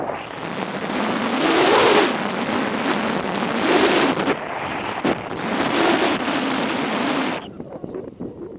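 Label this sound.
wind noise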